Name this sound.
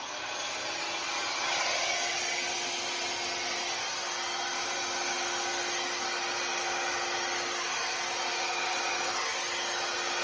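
hair dryer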